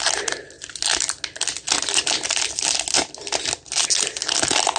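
Foil Yu-Gi-Oh booster pack wrapper crinkling and tearing in irregular crackles as it is pulled open by hand, the wrapper not tearing open cleanly.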